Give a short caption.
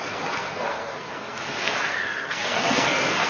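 Small waves washing onto a sandy shore, with wind buffeting the microphone.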